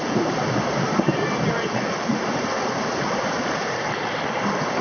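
Steady rush of water through an indoor raft water slide as the raft slides down the chute.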